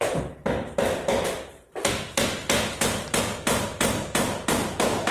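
Rapid, evenly repeated hammering: a mallet tapping a 60×60 ceramic floor tile down into its bed of cement and tile adhesive, about four to five blows a second, with a brief pause about one and a half seconds in.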